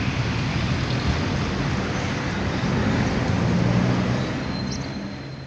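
Outdoor street ambience: a steady rush of road traffic, fading out near the end.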